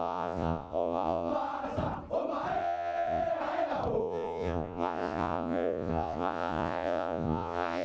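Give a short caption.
A large company of soldiers chanting and shouting a military yell in unison, with sharp short beats between the shouted phrases.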